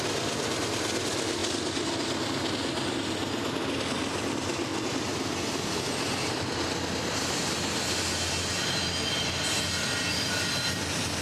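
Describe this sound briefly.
Double-stack intermodal well cars rolling past at speed.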